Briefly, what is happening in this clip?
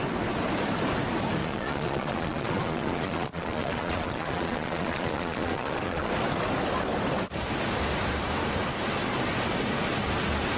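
Steady loud rush of splashing, churning water from a water slide and a bubbling whirlpool, mixed with wind on the microphone.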